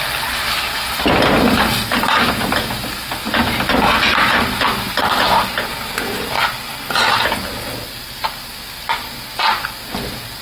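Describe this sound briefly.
Garlic butter and shrimp frying in a pan.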